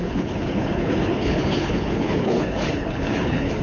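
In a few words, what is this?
train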